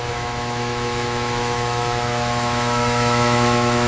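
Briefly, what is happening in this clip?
Steady machinery hum in a submarine engine room: several unchanging tones over a hiss, growing slowly louder.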